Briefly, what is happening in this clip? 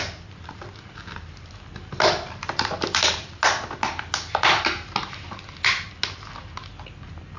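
Sharp crackles and snaps of a thin plastic food tray and its plastic wrapping being handled and prised open by hand.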